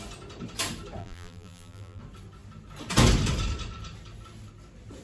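A door shutting with a loud thud about three seconds in, after a lighter click about a second in, over low room noise.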